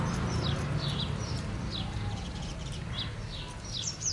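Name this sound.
bird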